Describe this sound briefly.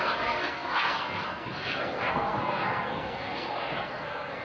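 The twin JetCat P200 model turbojets of a jet-powered Colomban Cri-Cri running through a flying display.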